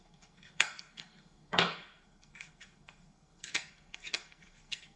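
Batteries being pulled out of a plastic electric flyswatter's battery compartment and set down on a workbench: about five small clicks and knocks, the loudest about two seconds in.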